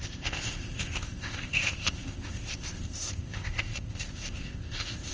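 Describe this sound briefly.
Small 3D puzzle pieces of paper-laminated foam board being handled and pushed into their slots by hand: irregular small clicks, scrapes and rustles.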